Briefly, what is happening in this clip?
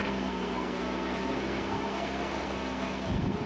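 Jeep Wrangler Rubicon's 3.6-litre V6 running at low revs as it crawls up a rock ledge: a steady hum.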